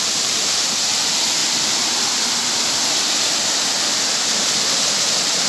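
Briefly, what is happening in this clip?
A small waterfall cascading over rocks into a shallow stream: a loud, steady rush of falling water that stays even throughout.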